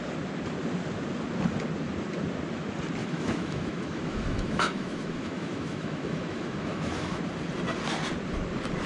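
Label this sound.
camp gear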